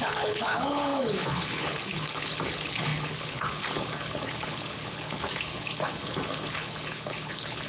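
Fish frying in hot oil in a skillet: a steady sizzle with scattered crackles and pops. A voice speaks briefly at the start.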